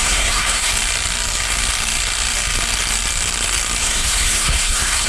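Cordless impact wrench running continuously as it drives the forcing screw of a GM harmonic balancer puller, drawing the harmonic balancer off an LS1 V8's crankshaft.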